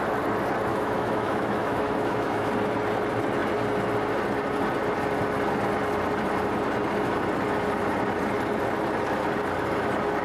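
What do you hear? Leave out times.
Cessna 172's piston engine and propeller running steadily, heard from inside the cockpit as a loud, even drone with a constant hum while the plane rolls along the runway.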